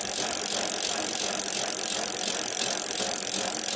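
Mountain bike ridden on a trail: a steady hiss of tyre and rolling noise with a rattle and faint ticks about four a second.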